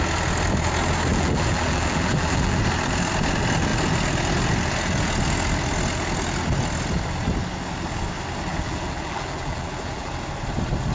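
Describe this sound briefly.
Mahindra 595 Turbo tractor's four-cylinder diesel engine running steadily under load as it drags a leveling board through a flooded paddy field.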